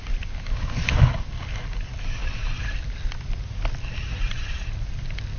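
Low wind rumble and water moving against a small boat, with a whoosh about half a second in and a few light clicks as a spinning reel is handled.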